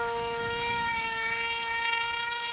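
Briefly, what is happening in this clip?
Electric motor and propeller of a foam RC Mig-29 jet whining at high throttle on fly-by passes.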